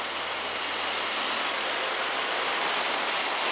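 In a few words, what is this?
light aircraft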